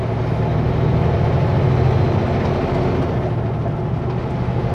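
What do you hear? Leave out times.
A Kenworth W900L semi truck's diesel engine idling at a stop.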